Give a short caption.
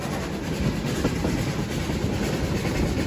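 Steam-hauled train running, heard from an open carriage: the locomotive working ahead and the carriage wheels clattering over the track.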